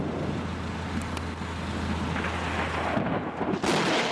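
Thunderstorm: a steady rush of rain and wind with thunder. A low hum cuts out about three seconds in, and a sharp crack comes shortly before the end.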